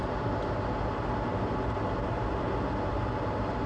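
Steady machine noise: an even hiss with a faint, constant hum tone, unchanging throughout.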